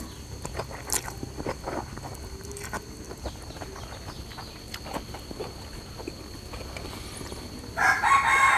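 A rooster crowing once near the end, loud and about a second long, over scattered light clicks.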